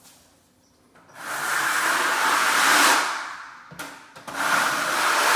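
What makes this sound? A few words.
drywall knife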